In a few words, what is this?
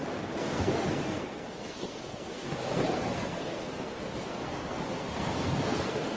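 ocean waves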